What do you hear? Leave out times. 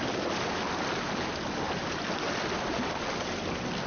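Wind and choppy water.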